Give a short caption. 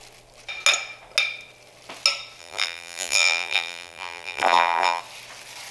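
A metal spoon clinking and scraping against a glass mixing bowl while a thick spice paste is scraped out.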